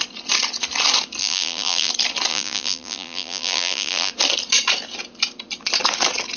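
Crinkling and tearing of a clear plastic retail package being handled and opened by hand to get at a fishing lure, in short irregular crackles.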